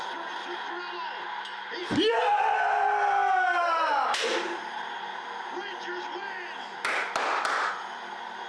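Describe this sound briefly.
A man's long, loud yell of celebration at an overtime goal, falling in pitch, over the TV broadcast's commentary and crowd noise.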